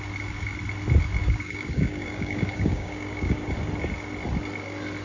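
Y106 screen laminating press running through a timed press cycle: a steady low machine hum with a faint high whine, and irregular low thumps from about a second in.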